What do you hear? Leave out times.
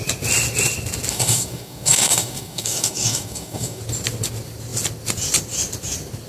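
Sharp wooden knocks of a baton stick striking the spine of a bushcraft knife set into a piece of pine, driving the blade down to split the wood.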